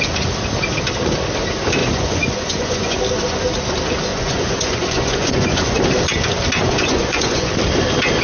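Game-drive vehicle moving slowly, a low engine rumble with scattered knocks and clicks from the body and tyres on rough ground, getting busier in the second half.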